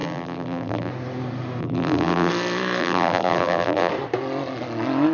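UTV race car engine revving hard under load on a steep dirt hill climb. The pitch rises and falls several times as the throttle is worked.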